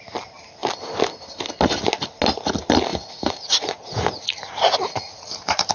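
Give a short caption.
Close-up crunching and chewing of clay pieces dipped in a wet white paste: a dense run of sharp crackles and bites.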